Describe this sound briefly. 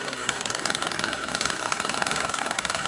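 HPI Baja 5B's small two-stroke petrol engine idling steadily, its pitch wandering slowly up and down.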